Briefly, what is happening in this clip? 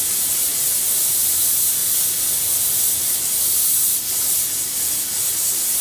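Compressed air blowing out through a pop-up lawn sprinkler head as a steady hiss, spitting a fine mist of the water left in the line. This is the blowout that clears the zone before winter.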